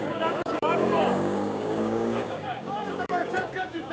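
Voices calling out across a football pitch. A vehicle engine hums steadily underneath from about half a second in until about two and a half seconds in.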